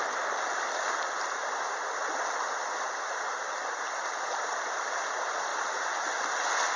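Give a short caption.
Rushing river water pouring over riffles and small rapids, heard from a kayak running them.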